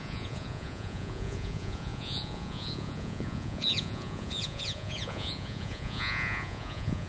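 Birds calling: short high chirps and quick downward-sweeping calls in the middle, and one longer, lower call about five and a half seconds in, over a steady low background rumble.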